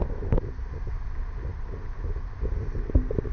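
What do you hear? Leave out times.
Submerged camera picking up water movement through its housing: a muffled low rumble with frequent sharp clicks and crackles.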